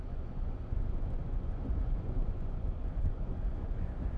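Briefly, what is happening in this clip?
Yamaha Tracer 9 GT's three-cylinder engine running on the move.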